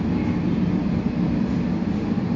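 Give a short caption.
Steady low background hum, with a few faint soft rustles over it.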